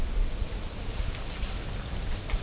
Soundscapes > Urban
Car passing – Dog barks
Tres autos pasando por calle de pueblo, perro ladra luego otro más pequeño unos pasos sobre hojas (Tascam D60d A+B) Estereo | Three cars pass along a village street, dog barks. Then a smaller one, a few steps on leaves (Tascam D60d A+B) Stereo.
bark, dog, car